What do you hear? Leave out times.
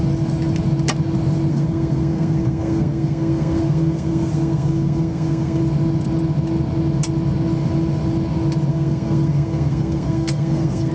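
Airbus A319 cabin noise while taxiing after landing: a steady low engine drone at idle, with a throbbing hum and a few faint clicks.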